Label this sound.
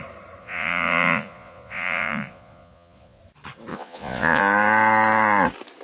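reindeer, cow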